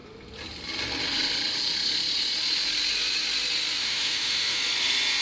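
A handheld turning tool cutting a spinning elm blank on a wood lathe, shavings peeling off in a steady hiss that starts about half a second in.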